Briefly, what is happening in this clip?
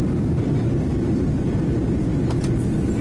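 Steady low cabin noise of an Airbus A330-200 airliner in flight, heard from a seat in the economy cabin: engine and airflow sound with no pauses.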